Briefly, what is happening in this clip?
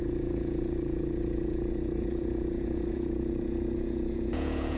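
Motorcycle engine running at a steady, even speed under way, with road and wind noise.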